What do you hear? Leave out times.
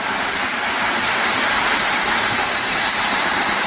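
Lionel post-war O-gauge toy trains running on tinplate track: a steady mechanical running noise of the locomotive motors and wheels on the rails.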